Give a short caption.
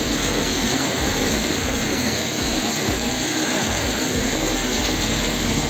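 Steady rush of qanat-fed spring water flowing through a stone channel.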